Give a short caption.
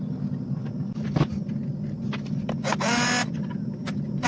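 Nylon cable ties being pulled tight through their ratchets.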